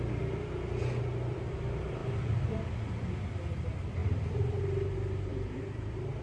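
Steady low rumble with a faint hum over it, machine-like, with no sudden sounds.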